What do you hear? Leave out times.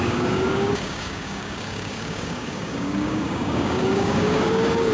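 Automated side-loader garbage truck working its hydraulic lifting arm over its running engine.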